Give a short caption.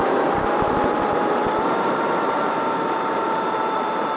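Freewing F-86 Sabre electric-ducted-fan RC jet in flight, heard through a camera mounted on the airframe: a loud rush of air and fan noise.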